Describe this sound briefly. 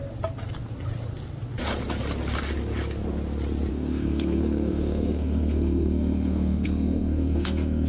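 Steady, high-pitched insect trilling that runs unbroken.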